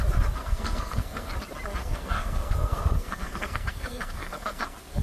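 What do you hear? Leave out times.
A flock of ducks quacking in many short, overlapping calls, over a low, uneven rumble.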